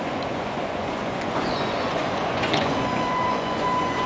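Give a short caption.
Tatra T3 tram pulling away from a stop.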